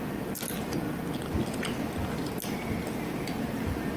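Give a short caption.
A person quietly chewing food, with a few faint sharp clicks.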